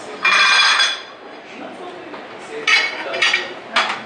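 Tableware being handled: a half-second scrape of dishes about half a second in, then several sharp clinks of plates and cutlery near the end.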